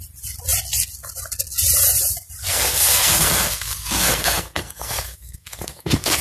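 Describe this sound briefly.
Long, grass-like leaves of a Siberian iris rustling and swishing as they are gathered and braided by hand, in faint, irregular scratchy bursts.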